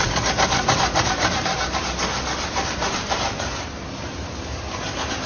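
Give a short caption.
Peeled raw green mango being grated on a stainless-steel box grater: a run of rasping strokes of the fruit against the grater's holes, with two brief lulls.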